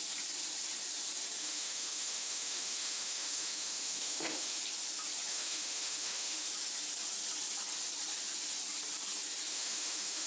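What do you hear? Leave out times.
Shower water running steadily and spraying into a bathtub.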